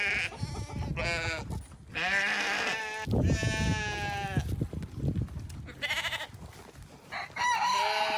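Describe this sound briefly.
Sheep and lambs bleating, about ten calls one after another, some high and some lower.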